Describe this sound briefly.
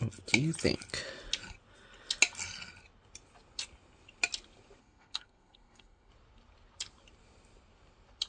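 A serrated steak knife sawing through a thick grilled top sirloin steak, held with a fork, with scattered clicks and scrapes of the cutlery against the plate. It is mostly quiet between the clicks.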